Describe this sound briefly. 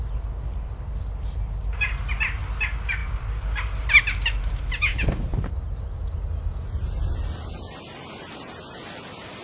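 Jackdaws calling.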